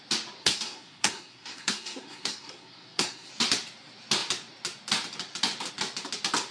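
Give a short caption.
Basketballs bouncing on a hard floor.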